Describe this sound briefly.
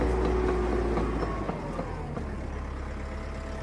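An engine running steadily with a deep hum.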